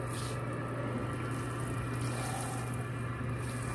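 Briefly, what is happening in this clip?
Kitchen faucet running steadily into a sink, water splashing in the basin, over a constant low hum.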